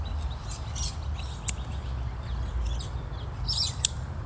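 Small birds chirping now and then over a low steady rumble, with a single sharp click about three and a half seconds in as the canvas pannier's strap buckle is fastened.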